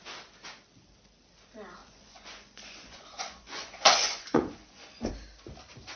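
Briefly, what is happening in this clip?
Tennis balls being thrown and landing around a room: scattered knocks and thuds.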